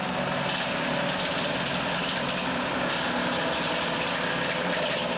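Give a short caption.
Tractor engine running steadily under load while a TFVJ INDO forestry mulcher's swinging forged-steel hammer rotor shreds pine branches and brush. The shredding noise grows louder now and then as the rotor bites into thicker material.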